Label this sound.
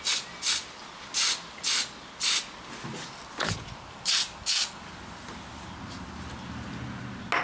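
spray can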